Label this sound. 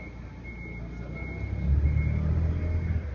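forklift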